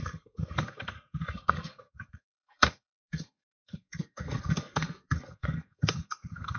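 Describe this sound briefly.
Typing on a computer keyboard: quick runs of key clicks in irregular bursts, broken by short pauses.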